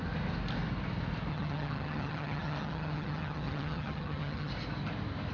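Steady low rumbling background noise with no speech, even throughout.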